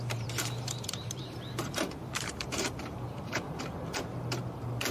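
Buttons on a boombox being pressed: a handful of irregular, sharp plastic clicks over a faint steady low hum.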